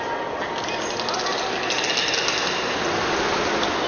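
Indistinct voices of onlookers over water lapping and splashing as belugas swim at the surface, with a few short sharp splashes or clicks about two seconds in.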